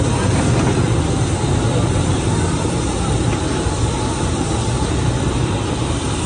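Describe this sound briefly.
Steady low rumble of street traffic and market noise, with faint voices in the background.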